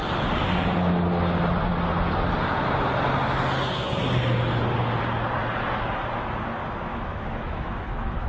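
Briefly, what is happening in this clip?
Double-stack intermodal freight train's cars rolling past, their wheels running on the rails in a steady, unbroken noise.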